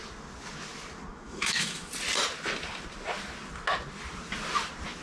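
Clicks and knocks of hands handling tools on a wooden workbench, the router not yet running: a few taps, one sharp click about two and a half seconds in, then four quick sharp clicks near the end as hands go to the router.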